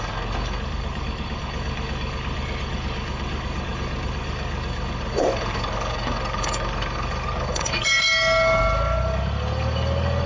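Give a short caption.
Farm tractor engine running steadily as the tractor is driven across the garden.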